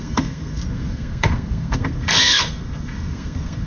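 Cordless drill-driver with a T20 Torx bit giving one short burst a little past two seconds in, its whine falling as it spins down. A few light clicks from handling the tool come before it.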